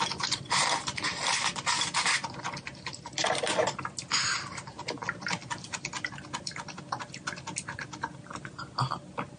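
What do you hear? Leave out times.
Close-miked eating of malatang noodles: slurping and chewing in a series of noisy bursts.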